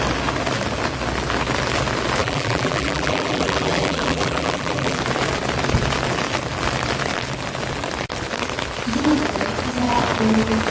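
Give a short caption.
Steady rain, a continuous even hiss of rain falling on wet pavement and ground.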